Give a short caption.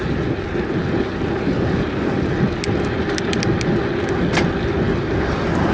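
Mountain bike riding fast on fresh asphalt: a steady rush of wind over the microphone mixed with the hum of the tyres on the road.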